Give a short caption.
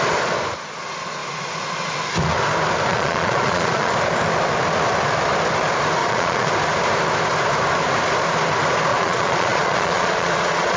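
Turbocharger-based jet engine with a lit afterburner running steadily, a loud, even rushing sound; the afterburner has a freshly built flame holder and a tacked-on nose cone and is working well.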